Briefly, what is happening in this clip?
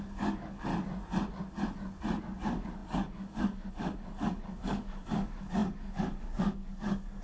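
Midland Railway 4F 0-6-0 steam locomotive 43924 pulling away from a station with a train of coaches, its chimney exhaust beating in a steady, regular rhythm under load.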